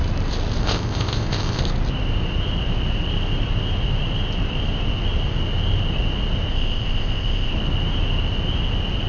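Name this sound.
night chorus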